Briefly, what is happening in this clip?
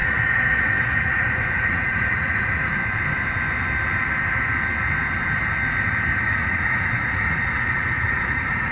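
Model diesel locomotive running along the layout's track: a steady high motor whine over a continuous low rumble of wheels on rail.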